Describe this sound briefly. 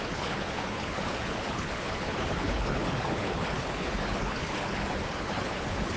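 Steady, heavy rain falling.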